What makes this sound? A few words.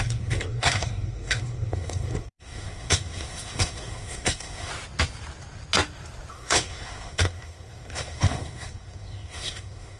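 knocking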